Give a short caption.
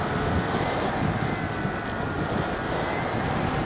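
Electric motor and pusher propeller of a Bixler 3 foam RC plane whining in flight over a steady rush of wind.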